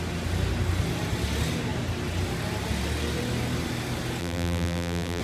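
Forklift engine running steadily with a low hum.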